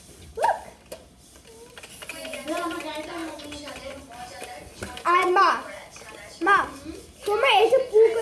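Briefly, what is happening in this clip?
A child's voice making wordless vocal sounds in short bursts with sliding pitch.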